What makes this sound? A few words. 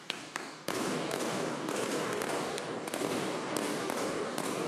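fireworks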